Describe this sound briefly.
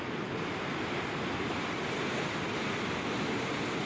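Ocean surf breaking and washing white over rocks at the shoreline.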